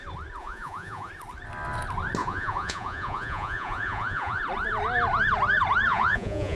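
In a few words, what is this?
siren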